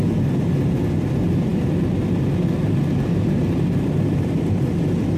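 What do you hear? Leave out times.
Steady drone of jet-airliner cabin noise heard from a window seat: engine and airflow rumble, mostly low, with faint steady tones over it, while the aircraft descends toward landing.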